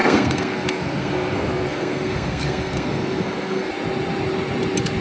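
Steady workshop hum with a constant tone, and a few light metallic clicks of a ring spanner on the timing-belt tensioner nut as it is tightened. The loudest click comes under half a second in.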